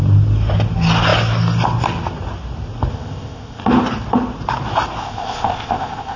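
A hardcover book being handled and its thick paper pages turned: rustling and scraping, with a string of sharp taps and clicks in the second half, the loudest a little past the middle.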